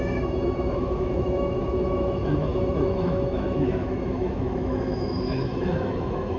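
Dubai Metro train running, heard from inside the car: steady rolling rumble with a hum of motor tones, and a brief high wheel squeal about five and a half seconds in.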